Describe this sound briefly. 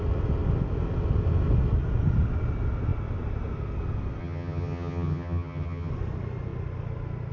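Yamaha motor scooter engine running under way, mixed with heavy wind rumble on the microphone.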